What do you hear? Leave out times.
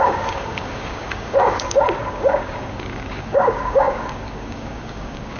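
A dog barking repeatedly: three clusters of two or three quick barks.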